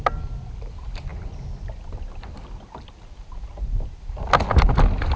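Fishing kayak on the water: a low rumble of wind on the microphone and water along the hull, with scattered clicks of tackle. About four and a half seconds in comes a louder burst of knocking and clatter.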